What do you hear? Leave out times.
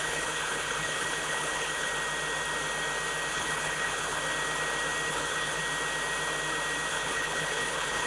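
A few light clicks of handling.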